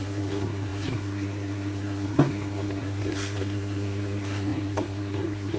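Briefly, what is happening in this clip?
A spatula knocking and scraping against a frying pan now and then while sliced pork is stirred, over a steady low hum.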